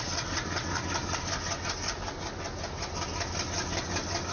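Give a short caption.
An ALCO diesel locomotive's engine working hard as it hauls a passenger train, a steady rapid chugging heard from a coach a few cars back.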